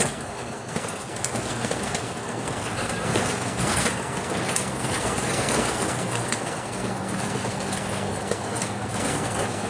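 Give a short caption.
Interior of a Scania K310UB city bus on the move: the rear-mounted five-cylinder diesel runs steadily under the road and tyre noise, its note shifting as the bus speeds up and eases off.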